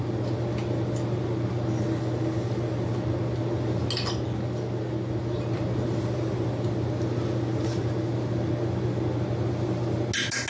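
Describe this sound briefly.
Metal clinks and clicks of a wrench working the 10 mm cylinder-head bolts on a 1970 Harley-Davidson Leggero's 65cc two-stroke engine as they are loosened.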